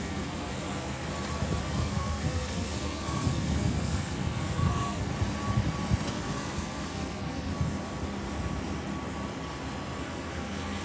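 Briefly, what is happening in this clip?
Steady outdoor city ambience: a low mechanical hum with a faint steady high whine.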